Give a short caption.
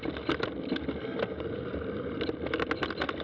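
Mountain bike riding down a dry, loose dirt trail: steady tyre and riding noise with frequent sharp knocks and rattles from the bike jolting over the ground.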